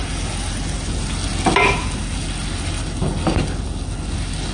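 Onions and freshly added diced tomatoes sizzling in olive oil in a skillet while a wooden spoon stirs them. Three short, sharp knocks come through; the loudest is about two seconds in.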